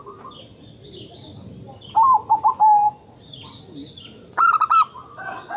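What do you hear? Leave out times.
Zebra doves calling.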